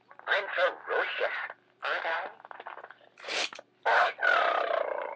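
Mattel Larry the Lion Jabber Jaws talking puppet's pull-string voice record playing the lion's recorded phrases in short separate bursts, with a longer held phrase near the end.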